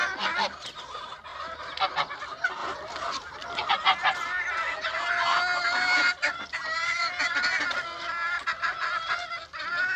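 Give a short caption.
A flock of chickens clucking continuously, many calls overlapping.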